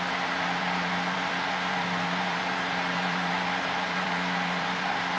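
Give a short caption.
Steady background hum with an even hiss and no other events: a constant low drone under faint broadband noise, the room or line noise of the recording during a pause in speech.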